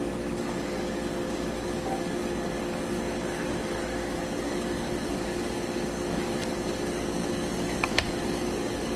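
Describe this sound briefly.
Pot of water at a rolling boil with a thermostat and its housing sitting in it.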